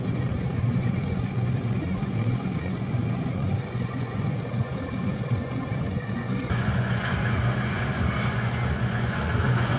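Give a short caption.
Mercedes-Benz OM606 3.0-litre turbo-diesel straight-six on a chassis dyno, running a stage 1.5 tuned ECU.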